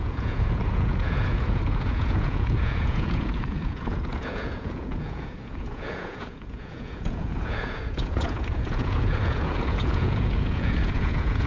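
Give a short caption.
Mountain bike ridden fast down a dirt trail.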